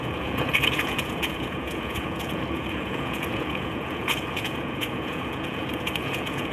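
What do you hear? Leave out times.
Cruiser bicycle tyres rolling over a dirt trail covered in dry fallen leaves and grit: a steady crunching with frequent sharp crackles and clicks.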